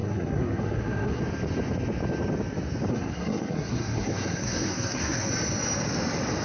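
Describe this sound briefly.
Jet airliner passing low overhead as it descends to land: a steady loud engine rumble with a faint high whine that slides slowly down in pitch.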